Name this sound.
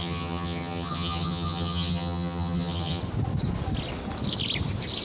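bird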